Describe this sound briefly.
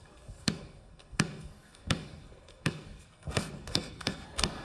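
Basketball-dribble bounce sounds for a mimed dribble.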